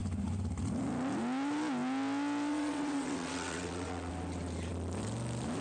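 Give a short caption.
V8 drag-racing cars' engines revving and accelerating hard, their pitch climbing in long rising sweeps.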